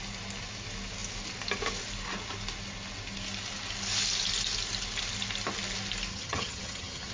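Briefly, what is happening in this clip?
Minced-meat patties sizzling steadily as they shallow-fry in oil in a non-stick pan over a low flame.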